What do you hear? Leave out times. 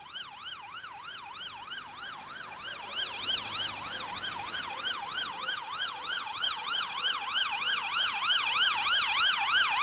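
Emergency vehicle sirens passing at speed. An ambulance's fast warbling siren grows steadily louder.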